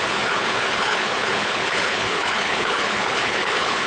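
Steady rain hiss with a scattered handful of light ticks.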